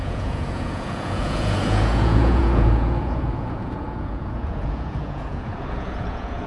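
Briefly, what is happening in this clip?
Street traffic.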